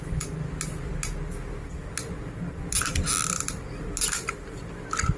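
Small sharp clicks and taps of plastic straw pieces being handled and glued into place, with a brief rustle a little after two and a half seconds in and a few dull thumps near the end.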